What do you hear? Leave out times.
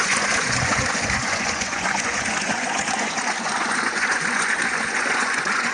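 Spring water pouring from spouts in a concrete fountain and splashing into the stone basin below.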